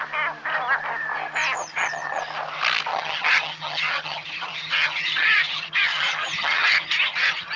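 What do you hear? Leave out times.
A large flock of birds calling continuously.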